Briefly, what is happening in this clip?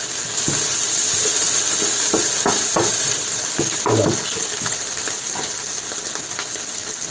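Sofrito frying in a large pan, a steady sizzling hiss, while a wooden spoon stirs it, knocking and scraping against the pan over and over.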